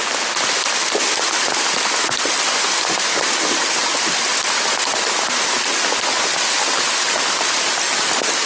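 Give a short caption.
Steady rain falling, an even hiss dotted with the sharper ticks of single drops striking nearby.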